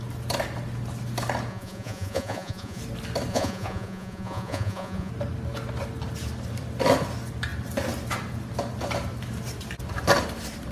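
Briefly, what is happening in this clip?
Irregular clicking and tapping of a French bulldog's claws on a tile floor as it scrambles around a longboard.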